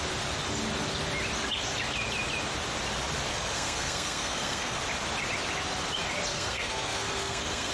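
A few faint, short, high bird chirps about one and a half to two and a half seconds in and again around five and a half to six and a half seconds in, over a steady outdoor hiss.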